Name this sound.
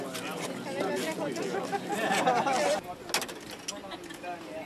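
voices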